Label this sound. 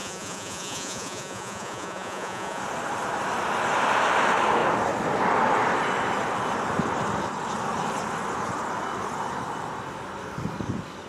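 steam locomotive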